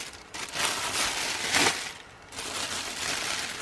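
Plastic air-pillow packing being handled and pulled out of a cardboard box, crinkling and rustling in two spells, the louder one near the middle.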